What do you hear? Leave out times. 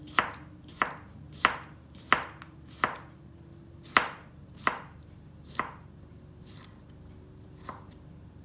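Chef's knife cutting a cucumber on a wooden cutting board.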